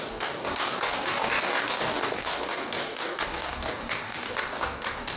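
Applause: hands clapping in a brisk, even rhythm of about five claps a second. It starts suddenly, is loudest in the first few seconds, then slowly tapers off.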